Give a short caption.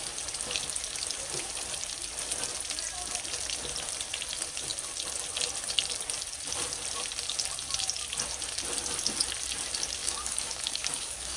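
Gram-flour-battered chicken pakoras frying in hot oil in a wok: a steady sizzling hiss dotted with small crackles and pops.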